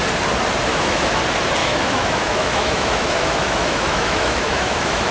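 Steady din of a swimming race: swimmers splashing in the pool under a wash of spectators' shouting and cheering, with no single sound standing out.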